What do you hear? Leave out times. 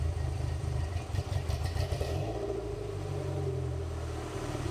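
Toyota 3S-GTE turbocharged four-cylinder engine in an MR2 running at a rough, unsteady idle.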